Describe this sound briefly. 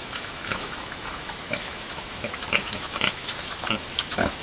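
Kunekune pig eating potato and cabbage scraps: irregular crunching and chewing clicks, with a few louder crunches.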